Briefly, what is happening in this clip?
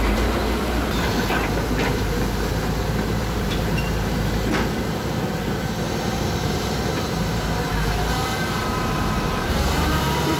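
Hydraulic excavator's diesel engine running steadily under load, with sharp knocks and clanks now and then as the machine works.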